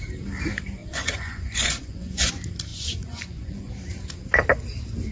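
Stone roller grinding ginger-garlic paste on a flat stone slab (sil-nora): a series of short gritty scraping and crunching strokes, with one sharp stone-on-stone knock about four seconds in.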